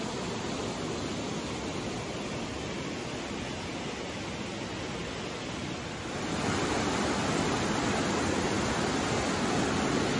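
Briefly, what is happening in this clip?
Steady rushing of a mountain river or stream over rocks.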